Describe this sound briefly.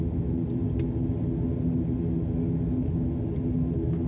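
Airliner cabin noise while taxiing on the ground: a steady low rumble of engines and wheels with a constant hum of a few steady tones and a few faint ticks.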